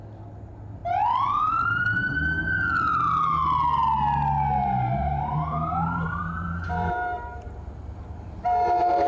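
Police car siren wailing, rising, falling slowly, and rising again, over a low engine rumble, and cutting off about six and a half seconds in. Just before the end an approaching NJ Transit commuter train sounds its horn, a loud steady chord of several notes.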